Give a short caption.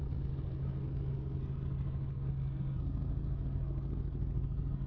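Tour helicopter in flight, heard from inside the cabin.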